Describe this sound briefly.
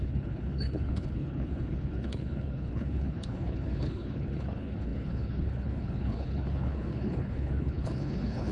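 Rental go-kart's motor running steadily under the driver's seat as the kart laps an indoor track, with short rattles and clicks from the chassis throughout.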